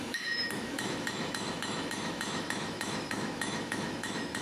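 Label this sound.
hammer and anvil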